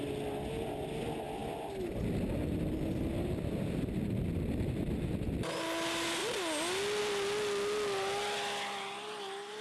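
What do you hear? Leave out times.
A turbocharged six-cylinder sand drag racing engine runs at full throttle through a run, its pitch dipping briefly a few times at the gear changes.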